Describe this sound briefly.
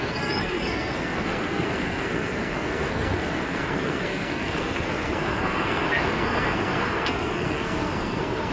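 Steady rushing of muddy floodwater in a swollen river, a continuous even roar.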